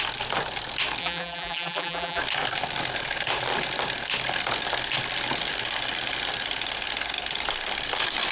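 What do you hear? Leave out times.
Bicycle chain and derailleurs running as the cranks are turned by hand, a fast mechanical rattle with occasional sharp clicks as gears are shifted. This is a check of the shifting just after a new chain was fitted, since a new, tighter chain can put the gears out of adjustment.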